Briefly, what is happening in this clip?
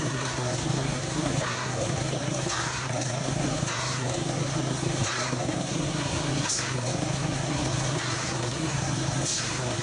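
Pressure washer running with a steady, loud drone while its wand jets water into a bucket of car-wash soap, churning it into thick foam.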